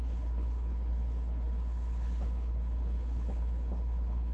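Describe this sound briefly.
A steady low rumble that does not change, with a faint, thin steady tone above it.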